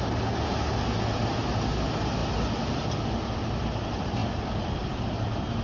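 JR East E231-series electric commuter train pulling away along the platform, its running noise slowly fading as it draws off, with a steady low hum and a brief whine that rises and falls at the start.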